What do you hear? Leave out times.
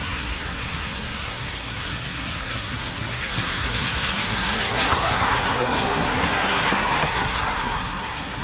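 Steady heavy rain falling on a street.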